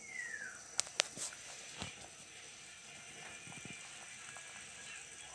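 A pot of pork sinigang simmering gently on the stove, a faint steady background. Near the start there is a short falling chirp, and a few sharp clicks come between about a half and one and a half seconds in.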